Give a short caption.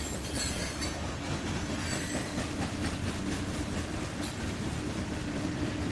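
Freight train cars, covered hoppers and tank cars, rolling past with a steady rumble and clatter of steel wheels over the rail joints.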